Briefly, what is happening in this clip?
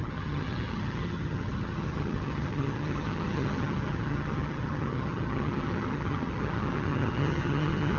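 Outdoor ambience in three short clips cut together.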